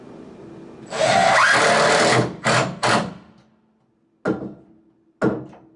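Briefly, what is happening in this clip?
Cordless drill driving a screw into wooden framing.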